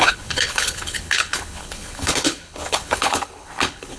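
Hockey trading cards being handled and shuffled by hand: a series of irregular sharp clicks and clacks as the cards knock together, with a quick cluster a little past the middle.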